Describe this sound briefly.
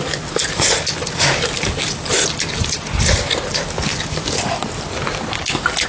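People eating with their hands.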